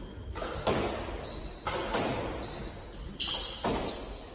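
Doubles squash rally: the rubber squash ball cracking off racquets and the court walls, a sharp hit about every second, each ringing briefly in the enclosed court, with short high squeaks of the players' shoes on the hardwood floor between hits.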